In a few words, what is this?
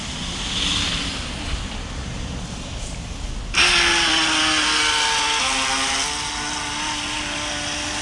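RC boat motor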